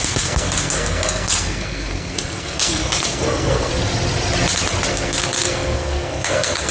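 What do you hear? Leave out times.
Welding on a Honda Fit's new sport exhaust pipe.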